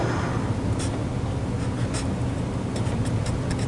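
Pen writing on paper: a run of short, irregular scratching strokes of handwriting.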